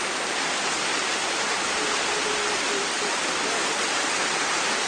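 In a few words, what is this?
flowing water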